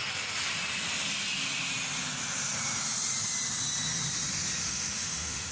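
Boeing 767-300ER's twin turbofan engines running at takeoff power during the takeoff roll. The loud, steady jet noise swells to its loudest about three seconds in as the airliner passes, with a faint whine gliding down in pitch.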